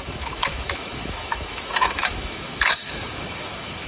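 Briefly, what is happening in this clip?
Remington 7400 semi-automatic rifle being handled and loaded: a few small metallic clicks.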